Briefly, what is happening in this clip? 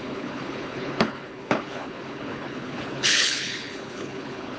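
Espresso machine's steam wand purged in a short hiss of steam, after two sharp metallic knocks, over the machine's steady hum.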